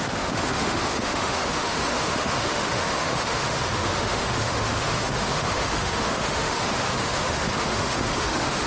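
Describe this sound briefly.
Heavy downpour: a steady, dense rain hiss.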